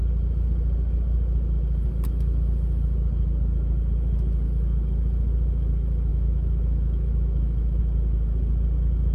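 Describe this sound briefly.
Steady low rumble inside a Mazda RX-8's cabin while driving: its rotary engine and road noise at an even pace.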